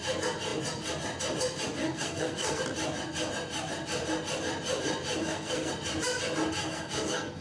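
Metal hand file scraping back and forth across the wooden body of a CO2 car held in a bench vise, in a steady run of strokes. It is filing out the saw marks left from cutting the car's shape.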